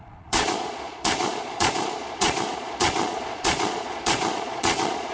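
Eight .45 ACP shots from a stainless semi-automatic pistol, fired steadily about 0.6 s apart, each with a brief echo. The pistol empties its magazine and cycles every round without a malfunction, running lightweight Ruger ARX polymer-fluted rounds.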